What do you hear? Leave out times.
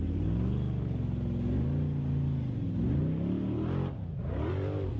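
Formula Offroad buggy engine revving hard, its pitch rising and falling again and again under heavy throttle on a steep sand hill climb.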